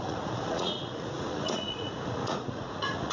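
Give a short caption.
Meat cleaver chopping through a strip of mutton ribs on a round wooden chopping block.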